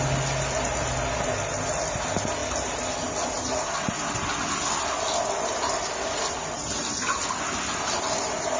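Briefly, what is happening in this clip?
Shower spray running onto a pair of boots and splashing on the shower floor.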